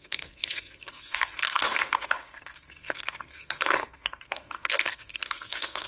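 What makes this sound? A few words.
foil wrapper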